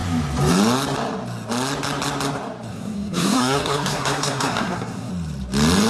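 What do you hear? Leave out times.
Perodua Myvi GT engine revved several times through an aftermarket valvetronic exhaust, each rev rising and falling in pitch with a raspy edge.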